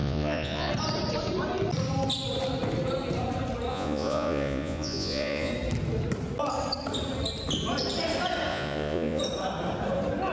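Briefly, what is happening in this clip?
A basketball bouncing repeatedly on an indoor court floor during a pickup game, with players' voices and calls echoing through a large gym hall.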